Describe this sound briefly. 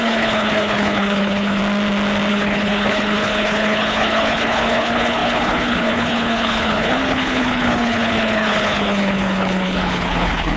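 Aprilia Tuono sport motorcycle's engine at track speed, heard from on the bike. Its revs sink and climb through the corners.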